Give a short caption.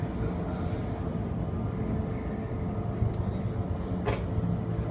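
E231 series electric train heard from the driver's cab, braking into a station and slowing from about 38 km/h to a stop, with steady running noise and a faint steady whine that comes and goes.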